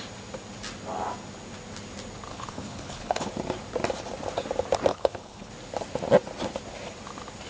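Pet meerkat scrabbling at and tussling with a fluffy yellow string toy on carpet: a run of quick, light taps and rustles through the middle, with a brief brighter rustle near the end as the toy is flicked away.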